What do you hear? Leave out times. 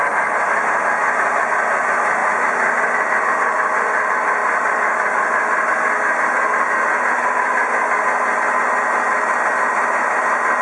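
Rosenbauer Panther airport fire truck's diesel engine idling, a steady, unchanging drone heard close up.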